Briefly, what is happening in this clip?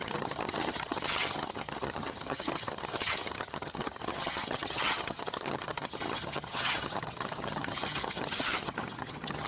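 Muddy water splashing.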